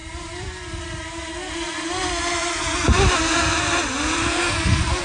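DJI Mini 2 drone's propellers running with a steady, slightly wavering whine that grows louder over the first three seconds. Low rumbles throughout, with a brief thump about three seconds in.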